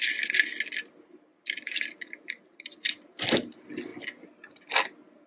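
Die-cast toy cars clicking and rattling as they are handled and set down on a hard tabletop, with a few sharper knocks, the fullest about three seconds in.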